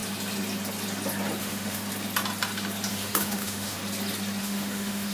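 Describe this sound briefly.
Aquarium filter running: a steady splash and trickle of water over a constant low pump hum, with a few sharp clicks scattered through it.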